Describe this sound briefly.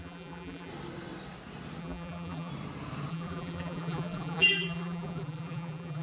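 A motor vehicle passing on the street.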